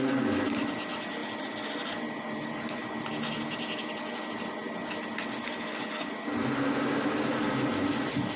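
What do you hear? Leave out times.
Kitchen knife cutting through a cheese-topped cabbage pie on a wooden cutting board.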